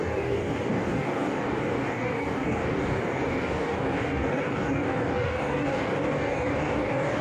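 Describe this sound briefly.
Nagoya Municipal Subway Tsurumai Line train running in a tunnel, heard from inside the car: a steady rumble of wheels and running noise with a low, even tone from the train's drive.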